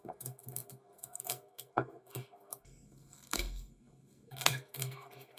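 Small kitchen knife cutting broccoli and cauliflower into florets on a cutting board: irregular crisp snaps and clicks of the blade through the stems and tapping the board, with a dull thump a little past halfway.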